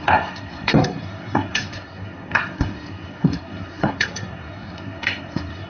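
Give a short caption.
Wooden rolling pin rolling out a disc of maida dough on a wooden rolling board.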